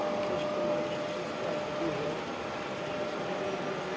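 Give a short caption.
A 1:32-scale Gauge 1 model freight train rolling past on its track.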